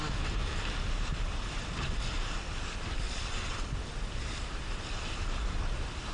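Heavy wind buffeting the microphone with a low, steady rumble, over water rushing and splashing along the hull of a Sunfish sailboat moving fast and heeled in strong gusts, with spray slapping up off the bow every second or so.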